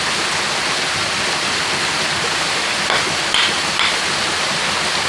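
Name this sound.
stream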